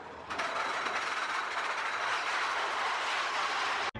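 Big Thunder Mountain Railroad mine-train roller coaster running along its track, a steady loud rushing noise that starts about half a second in.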